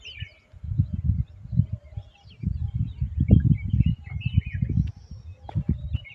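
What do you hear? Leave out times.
Wild birds calling and chirping, among them one bird repeating a short wavy whistled note in bouts.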